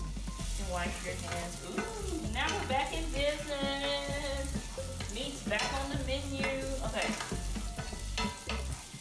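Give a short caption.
Chopped onion sizzling in hot oil in a saucepan while a wooden spoon stirs and scrapes it around the pan, with two sharp knocks of the spoon against the pan. A few wavering pitched sounds come and go over the frying.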